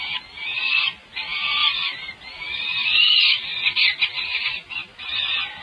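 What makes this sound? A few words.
falcon chick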